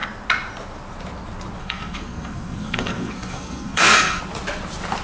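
Walther HK G36 .22LR rifle being put back together: a few light clicks of parts seating, then a loud metallic clack about four seconds in.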